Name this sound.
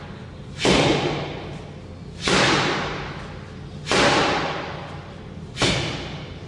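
makiwara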